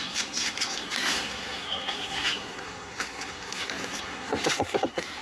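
A chicken clucking in quick runs of short clucks, starting about two-thirds of the way in. Before that there are scattered light clicks and a brief high chirp.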